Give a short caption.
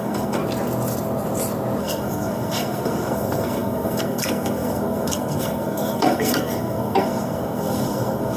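Green plastic wiring harness connector of a Honda ATV's up/down shift switch being handled and unplugged.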